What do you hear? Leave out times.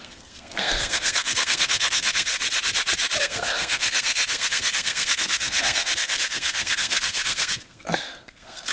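An apple being grated on a hand-held grater over a steel bowl.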